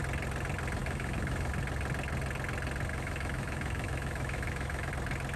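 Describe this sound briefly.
Kioti DK35 tractor's diesel engine idling steadily, freshly started after an oil and filter change.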